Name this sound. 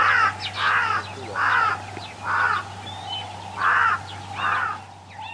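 animal call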